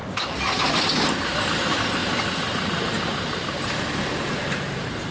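Truck engine running, with a short hiss of air about half a second in, then a steady rumble that slowly fades.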